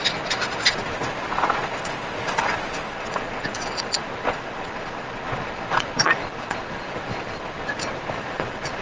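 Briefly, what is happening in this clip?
Light metal clicks and clinks of a welded steel exhaust pipe being worked onto a two-stroke engine's exhaust flange by hand.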